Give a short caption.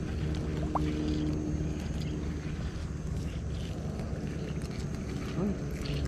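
A small motor running steadily, a low even drone.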